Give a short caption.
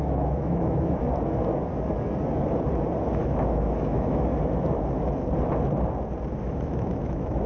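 Folk-race car running hard at race speed on a wet track, its engine a loud, steady low drone under a heavy rumble of wind and road noise on the car's outside-mounted camera.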